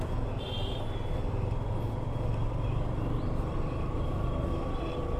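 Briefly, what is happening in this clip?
Yamaha motorcycle riding slowly, its engine and wind noise a steady low rumble.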